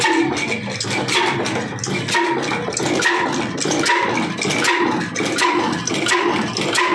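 Old Fine Mughal Son single-cylinder slow-speed diesel engine running, firing in heavy, evenly spaced beats. The beats start about a second apart and steadily quicken as the engine gathers speed after starting.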